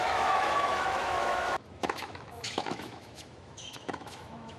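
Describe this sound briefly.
Tennis rallies on a hard court: repeated racket strikes on the ball.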